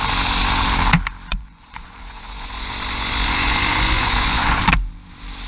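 Small off-road vehicle engine running on a dirt trail, with wind noise on the microphone. The sound drops away sharply about a second in and again near the end, each time building back up, with a couple of knocks around the first drop.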